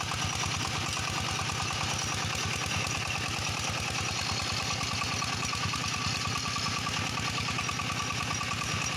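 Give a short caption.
Single-cylinder diesel engine of a công nông two-wheel tractor chugging at a fast, even beat under load, hauling a trailer of rice sacks over a slippery mud track. The beat stays steady throughout.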